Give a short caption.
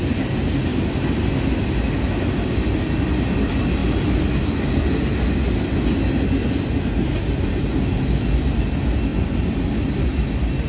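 Mixed freight train of tank cars and boxcars rolling steadily past: a continuous low rumble with the clickety-clack of wheels over rail joints.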